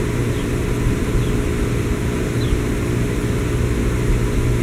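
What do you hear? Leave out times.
A steady low hum.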